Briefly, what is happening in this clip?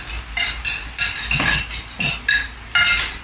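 Spoons and forks clinking against plates and bowls during a meal: a dozen or so scattered, sharp clinks that ring briefly.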